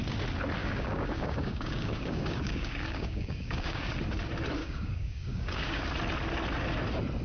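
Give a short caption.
Wind buffeting an action camera's microphone during a mountain-bike trail run, with tyres rumbling over dirt underneath.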